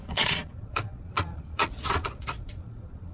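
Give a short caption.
Screwdriver turning T25 Torx screws out of a car stereo's metal mounting: irregular sharp metallic clicks and taps, some in quick clusters.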